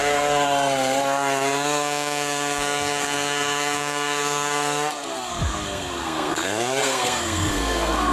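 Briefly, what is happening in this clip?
Chainsaw running at full throttle on durian wood.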